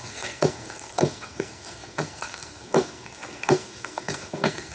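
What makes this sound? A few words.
slime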